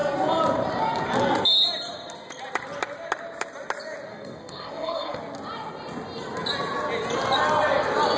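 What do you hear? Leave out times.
Basketball game sounds in a large echoing gym: a basketball bouncing on the hardwood court.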